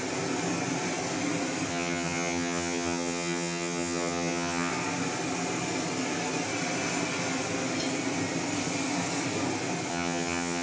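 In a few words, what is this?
blowtorch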